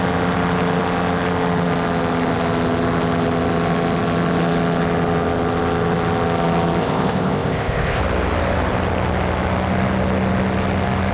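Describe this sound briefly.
Steady drone of a small propeller-driven motor running at cruise.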